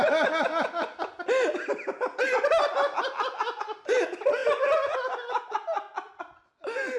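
Hard, high-pitched human laughter in long, pulsing bouts, with a brief break near the end.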